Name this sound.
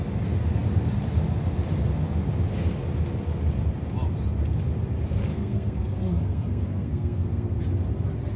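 vehicle interior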